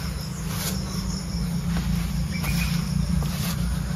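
Insects chirping steadily, over a constant low rumble.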